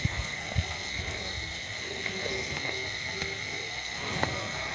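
Insects chirring steadily in one unbroken high trill, with a few soft low bumps in the first second.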